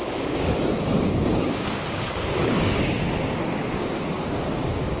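Heavy ocean surf surging and breaking against a rock ledge, a dense rushing wash that swells a couple of times, with wind buffeting the microphone.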